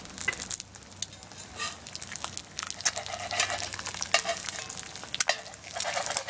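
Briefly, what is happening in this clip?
Eggs frying in a black skillet over a small wood fire: a steady sizzle with frequent sharp crackling pops, and a slotted spatula moving in the pan.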